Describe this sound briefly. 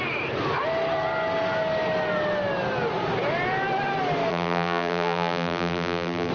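Dirt-track race cars' V8 engines running at speed in a pack, over a steady din from the rest of the field.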